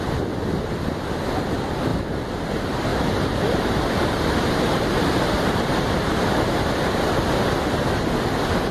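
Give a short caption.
Steady loud roar of the Iguaçu Falls.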